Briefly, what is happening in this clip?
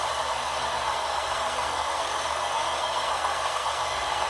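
Electric hydraulic pump of a ScaleART RC Palfinger loader crane running steadily while the crane boom lifts and telescopes out.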